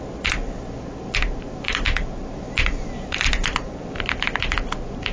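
Slow, halting typing on the Angry Miao AM AFA, an Alice-layout mechanical keyboard with a leaf-spring gasket mount: faint, separate key clacks at an uneven pace, about a dozen in all, with pauses between them.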